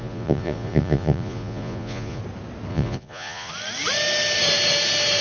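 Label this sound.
drill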